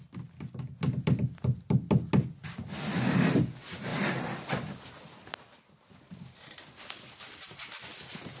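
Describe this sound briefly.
Five-week-old bully puppies scrambling through shredded paper towels: paper rustling and crinkling.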